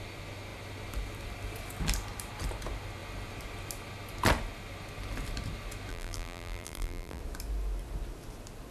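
Scattered faint clicks and taps of small tools and wire being handled, the sharpest about two and four and a half seconds in, over a steady low hum.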